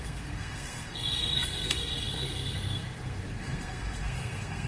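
Steady low rumble of road traffic. A thin, high steady tone sounds from about one to three seconds in, with a short click near the middle.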